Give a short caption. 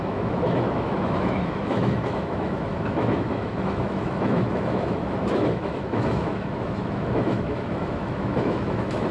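Running noise of a JR 719 series electric train car at speed, with wheels clacking over rail joints.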